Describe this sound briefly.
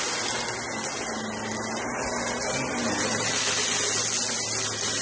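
Corded stick vacuum running over shag rugs, its steady suction noise swelling and dipping as the head is pushed back and forth.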